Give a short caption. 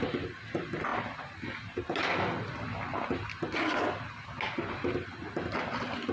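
Metal spoon stirring thick chickpea curry in a metal pan, scraping and knocking against the pan now and then.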